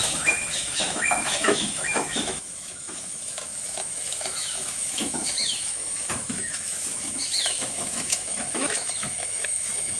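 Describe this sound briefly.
Goats eating fresh-cut green fodder: a run of crisp bites, tearing and crunching of leafy stems as they chew, with the grass pile rustling. Short high chirps come and go over a steady high hiss.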